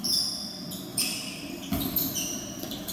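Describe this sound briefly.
Basketball game sounds on a hardwood gym floor: a ball bouncing and sneakers giving several short high squeaks as players move, in a reverberant hall.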